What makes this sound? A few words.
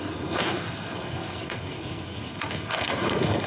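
fishing gear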